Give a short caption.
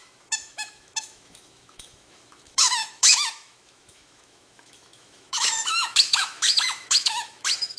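Squeaker in a plush duck toy squeaking in irregular bursts as a dog chews on it.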